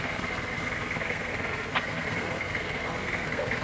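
A motor vehicle's engine idling steadily, with a constant high-pitched tone over it.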